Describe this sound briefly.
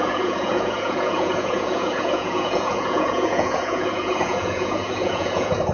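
Electric hand mixer running steadily, its twin beaters whisking eggs and sugar in a glass bowl.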